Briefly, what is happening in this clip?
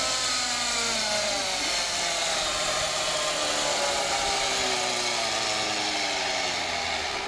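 Nitro RC helicopter's two-stroke glow engine and spinning rotor running at steady high revs on the ground.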